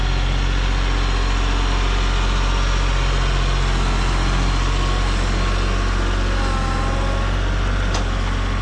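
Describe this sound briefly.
A compact tractor's diesel engine running steadily.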